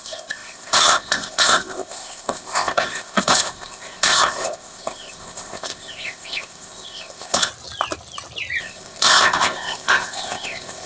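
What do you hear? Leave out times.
Metal ladle stirring a steel pot of pork and eggs braising in caramelized sauce, clinking and scraping against the pot in irregular knocks, with the sauce simmering.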